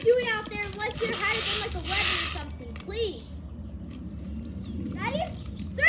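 A child's high-pitched voice making indistinct calls and sounds, with a short hiss about two seconds in.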